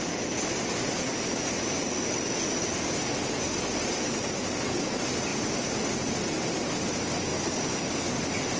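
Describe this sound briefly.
Bank of large belt-driven exhaust fans in a tunnel-ventilated broiler house running steadily: a loud, even rush of moving air, with a faint high steady tone above it.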